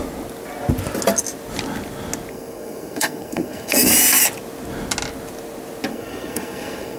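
Cordless DeWalt drill-driver running in one short spurt of about half a second, about halfway through, backing out a self-tapping screw. Around it, faint clicks and handling knocks of the driver against the metal case.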